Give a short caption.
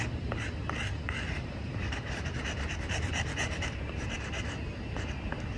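Stick of sidewalk chalk scraping on concrete pavement in quick, repeated short strokes as a drawing is shaded in; faint.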